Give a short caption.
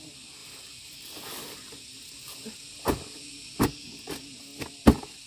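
Steady high hiss of insects.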